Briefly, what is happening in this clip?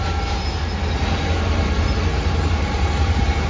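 Steady low mechanical rumble with a constant mid-pitched hum, as of machinery running.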